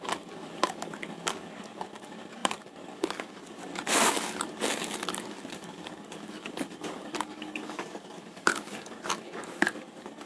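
Plastic rice sack rustling and crinkling as hands open and handle its top, with scattered small clicks and taps; a louder burst of rustling comes about four seconds in.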